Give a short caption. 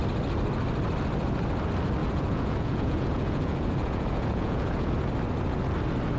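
Helicopter in flight: loud, steady rotor and engine noise, picked up by a camera mounted outside the aircraft.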